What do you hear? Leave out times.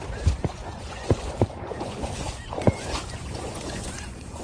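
Distant waterfowl calling faintly over the marsh, with a few sharp clicks and knocks of movement and handling close by.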